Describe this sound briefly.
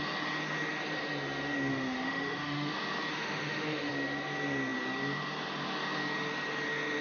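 Sanitaire 670B commercial upright vacuum switching on and running while pushed over carpet.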